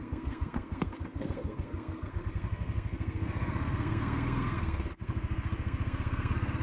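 Motorcycle engine running under way, a steady train of firing pulses that speeds up and grows louder from about two and a half seconds in as the bike accelerates. The sound breaks off for an instant just past the middle.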